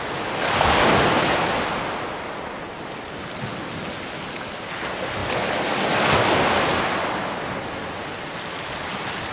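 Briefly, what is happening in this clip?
Ocean surf: waves breaking and washing up the shore one after another.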